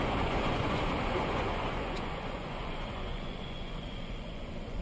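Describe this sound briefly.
Car driving noise picked up inside the car: a low engine hum.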